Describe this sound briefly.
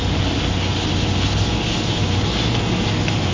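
Whiteboard eraser rubbing across a whiteboard, wiping off marker writing with a steady scrubbing.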